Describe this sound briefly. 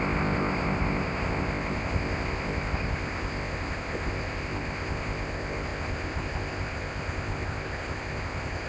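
Steady, even outdoor rushing noise with no distinct events, at a constant level.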